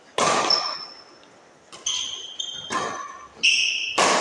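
Badminton rally: a series of sharp racket strikes on the shuttlecock, roughly a second apart, mixed with the short squeaks of sneakers on the court floor.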